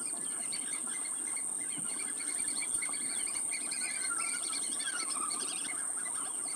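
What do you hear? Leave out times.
Small fish thrashing and splashing in a net in shallow pond water, with birds chirping.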